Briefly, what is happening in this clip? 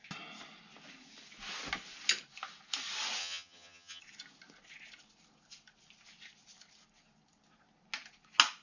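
Handling noise from hands working on the burner wiring and moving the camera.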